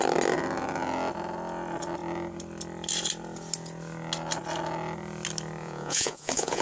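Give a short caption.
Beyblade spinning tops launched into a plastic Beystadium.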